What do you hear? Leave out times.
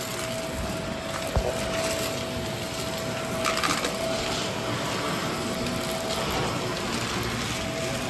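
Vacuum cleaner running with a steady motor hum, with scattered crackles and rattles throughout.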